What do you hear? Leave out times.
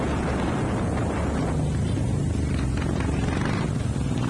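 Wind noise buffeting a motorcyclist's helmet-mounted microphone while riding, over the steady low running of the motorcycle engine.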